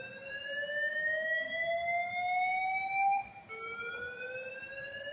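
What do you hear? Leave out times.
Building fire and evacuation alarm sounding a whoop tone.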